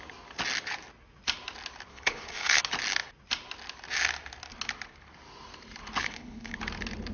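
Wooden rungs and ropes of a hanging rope ladder knocking, creaking and rustling irregularly as a climber pulls himself up it hand over hand, with sharp clacks and short scuffing noises. A low hum rises near the end.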